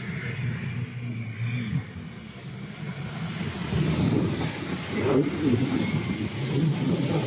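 Nissan Patrol Y61's ZD30 four-cylinder turbo-diesel engine pulling the truck over rocks and mud on big off-road tyres. It grows louder from about halfway as the engine is pushed harder and the tyres spin and throw mud.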